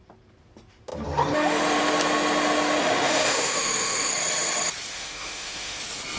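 Titan bench bandsaw motor starting up about half a second in and then running while its blade rips a 3-inch-thick oak board. The sound drops suddenly to a quieter steady level about four and a half seconds in.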